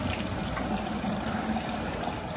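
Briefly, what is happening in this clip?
Water running steadily from a bathroom tap into the sink, with irregular splashes and trickles as hands work under the stream.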